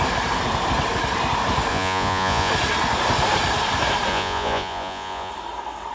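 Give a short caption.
InterCity 225 express, a Class 91 electric locomotive hauling Mark 4 coaches, passing close at speed, its wheels clattering over the rail joints in a fast, steady rhythm.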